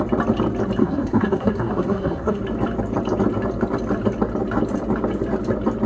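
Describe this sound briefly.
Coffee maker dispensing a thin stream of dark brew into a stainless steel mug, a steady splashing rush.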